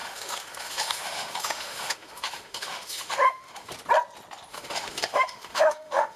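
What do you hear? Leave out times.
Horses' hooves clip-clopping on cobblestones as a carriage pulls them along, a fast run of clicks.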